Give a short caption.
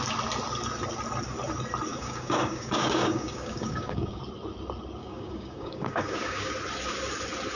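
Hot oil sizzling steadily as food fries in a pan.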